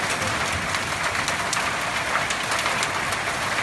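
Heavy rain pouring steadily onto a rooftop: a dense, even hiss of drops with no let-up.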